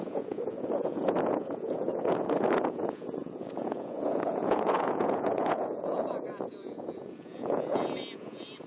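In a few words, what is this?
wind noise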